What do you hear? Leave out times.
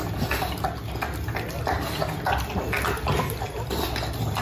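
Two American Bully dogs eating wet food from bowls: irregular wet smacking, licking and chewing sounds throughout.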